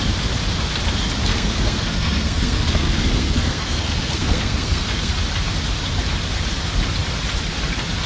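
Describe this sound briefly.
Steady rain falling through a thunderstorm.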